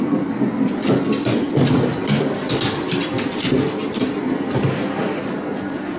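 Irregular light clicks and taps of a Basenji's claws and paws on a laminate wood floor as it pounces and paws at a hard-boiled egg.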